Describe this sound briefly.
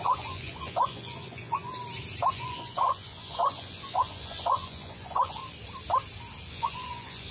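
White-breasted waterhen calling.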